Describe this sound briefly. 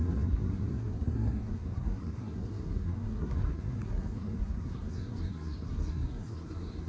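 Steady low rumble of a car driving along a road, tyre and engine noise. Groups of short high chirps come and go over it several times.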